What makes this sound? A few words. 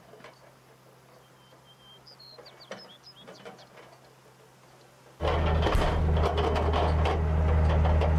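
post driver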